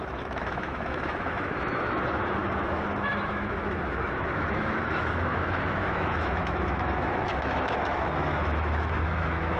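Oxelo Town 9 EF V2 kick scooter rolling over paving, a steady rumbling road noise mixed with street traffic that grows louder. A few sharp rattling knocks come about three-quarters of the way through.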